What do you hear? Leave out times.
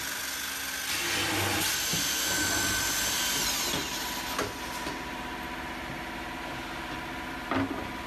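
Holztek Z42 two-row multiple boring machine drilling holes in a particleboard panel.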